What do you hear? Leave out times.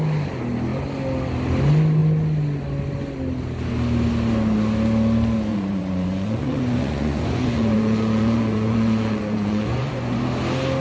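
Jet ski engine running under way, heard from aboard.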